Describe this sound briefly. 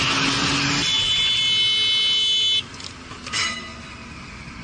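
Wind and engine noise from a riding motorcycle, heard on its mounted camera, with a steady low hum.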